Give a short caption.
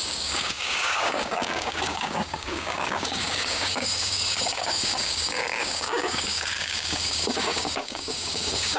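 Irregular rustling and clicking close to the microphone, over a steady high drone of insects.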